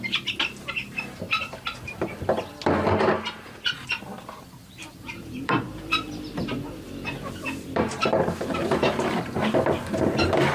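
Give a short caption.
Chickens clucking, among sharp irregular knocks and clatter from a hose being handled and set into a plastic drum.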